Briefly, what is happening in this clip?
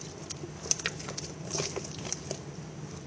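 Hands pressing and poking iceberg slime, its dried top crust giving faint, scattered crackles and soft squishes.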